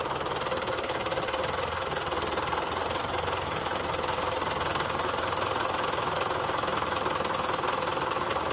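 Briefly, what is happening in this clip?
Belarus tractor's diesel engine running steadily under load while its rear wheel spins in the mud, the tractor stuck.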